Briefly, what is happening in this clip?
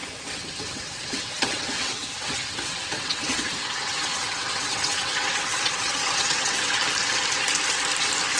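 Pork and green pepper strips sizzling in a frying pan as they are stir-fried with chopsticks, with many small clicks of the chopsticks against the pan.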